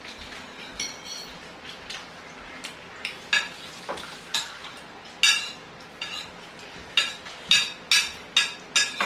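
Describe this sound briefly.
Metal fork and spoon clinking and scraping against ceramic plates.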